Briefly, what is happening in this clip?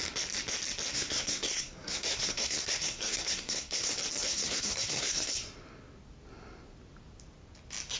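Small hand file rasping in rapid back-and-forth strokes on a toggle switch's little metal on-off plate, filing off its locating tab.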